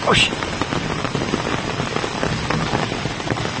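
Steady rain falling and pattering on surfaces, with many small separate drop hits.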